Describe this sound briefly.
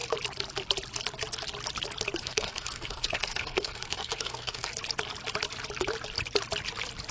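Running water trickling and splashing steadily, with a continuous patter of small gurgles and drips.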